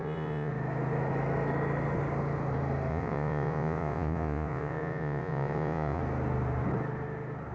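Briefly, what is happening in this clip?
Motorcycle engine heard from the rider's seat, rising in pitch as it accelerates.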